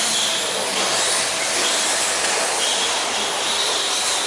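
Several 1/10-scale electric RC stadium trucks racing around the track, their motors and drivetrains giving a high whine that swells and fades as they pass, over a steady hiss.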